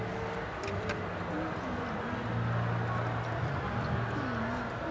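Car running, heard from inside the cabin as a low hum, with a faint wavering tone above it.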